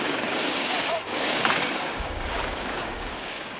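Ski edges carving and scraping over hard-packed slalom snow, a steady hiss, with a low rumble coming in about halfway through.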